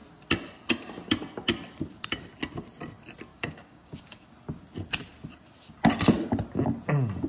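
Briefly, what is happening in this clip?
Metal clanks and clicks as a steel front brake caliper bracket is handled and clamped in a bench vise, with scattered knocks and one short scrape.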